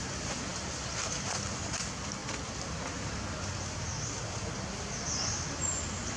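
Steady outdoor background noise with two sharp clicks about half a second apart, a second in.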